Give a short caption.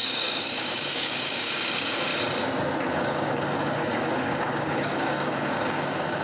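Wood lathe running while a hand-held turning tool cuts a spinning walnut block into a finial: a steady scraping hiss of the tool on the wood over the lathe's hum, its tone shifting abruptly several times.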